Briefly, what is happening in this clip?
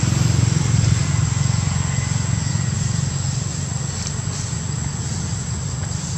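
Outdoor ambience.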